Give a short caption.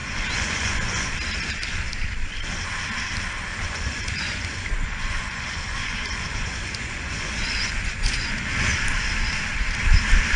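Skis scraping and hissing over fresh snow during a fast downhill run, with wind rumbling on the GoPro's microphone.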